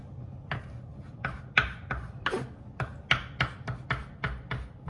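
Kitchen knife chopping fresh parsley on a wooden cutting board: a run of sharp knocks of the blade on the board, about three a second, starting under a second in.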